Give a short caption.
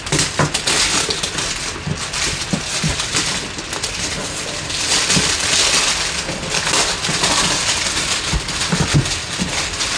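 Plastic shrink-wrap crinkling and tearing as it is peeled off a cardboard trading-card box.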